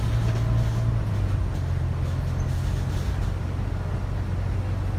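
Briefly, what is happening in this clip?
Volvo B9TL bus's six-cylinder diesel engine, heard inside the passenger cabin, pulling under acceleration. Its note rises and holds.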